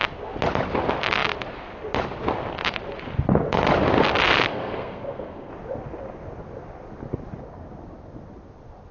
Casa do Castelo, Colmeosa - Countryside NYE fireworks from a distance
Recorded in the woods of a secluded house not far from Santa Comba Dão. Fireworks celebrating the beginning of 2020 are heard from a distance in an otherwise quiet place. This was recorded a few minutes after midnight with the internal XY mic of a Zoom H2n.